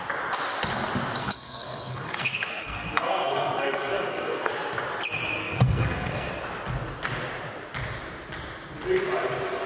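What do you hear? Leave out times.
Table tennis rally: the plastic ball clicking off bats and the table in quick, uneven strikes, with voices in the background.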